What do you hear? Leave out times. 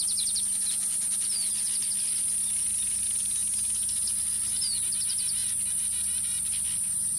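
A Speke's weaver colony chattering.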